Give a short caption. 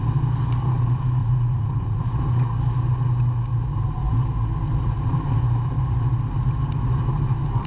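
ATV engine running steadily under way on a dirt trail, with a few short, sharp knocks.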